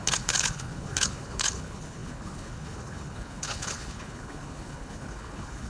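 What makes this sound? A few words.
camera shutter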